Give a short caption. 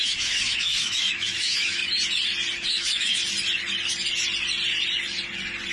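Budgerigars chattering and chirping together in a breeding room: a dense, unbroken twitter of short high chirps, with a faint steady low hum beneath it.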